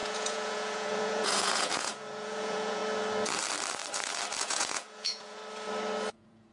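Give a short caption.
Stick (arc) welding.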